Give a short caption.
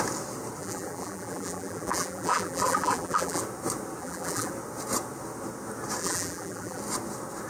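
Wooden applicator stick scraping and tapping as wood filler paste is scooped from a plastic tub and spread along a wooden fin joint. Irregular scrapes and clicks.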